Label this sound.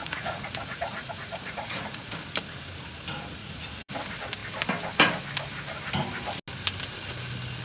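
sizzling meat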